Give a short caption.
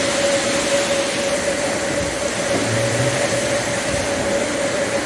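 Distant electrical transformers failing in a severe windstorm.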